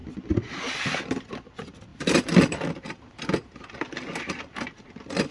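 Small metal parts clinking and rattling as valve spring retainers are picked out of their container, with a short rustle about half a second in and a cluster of sharper clinks around the middle and again near the end.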